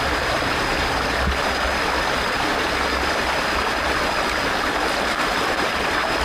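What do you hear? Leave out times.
Steady rushing of a shallow rocky stream.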